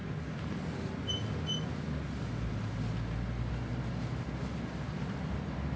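A Mercedes-Benz Citaro O530G articulated bus's engine running steadily, heard from inside the bus as a low rumble. Two short high beeps come about a second in.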